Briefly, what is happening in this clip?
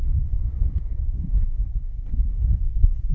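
Wind buffeting the microphone in gusts: a low rumble that swells and drops unevenly.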